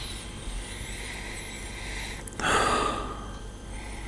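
A man sniffing whisky at the rim of a tasting glass: one faint inhale through the nose about two and a half seconds in.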